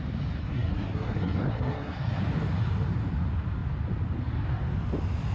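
Boeing 737-700 Business Jet's turbofan engines at takeoff power during the takeoff roll, a loud, steady, deep jet rumble, mixed with wind buffeting the microphone.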